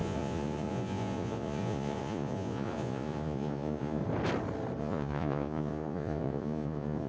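Wind buffeting the microphone over the engine and road noise of a motorcycle being ridden, with a short sharp sound about four seconds in.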